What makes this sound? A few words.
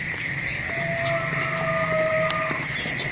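farm animal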